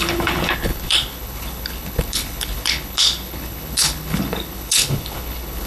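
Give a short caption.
King crab leg shell cracking and snapping as it is broken apart by hand: a string of sharp separate cracks and clicks, about ten.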